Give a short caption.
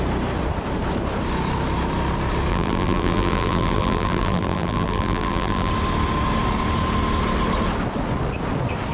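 Rental go-kart's engine running hard, heard onboard over a steady rush of wind and road noise.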